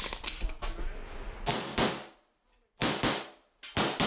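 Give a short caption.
Pistol shots from a Grand Power X-Caliber fired during a USPSA stage.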